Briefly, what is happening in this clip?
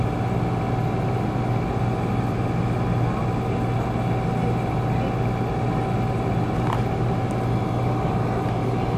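Steady mechanical hum with a constant mid-pitched tone. A few short sharp clicks and rustles sound over it.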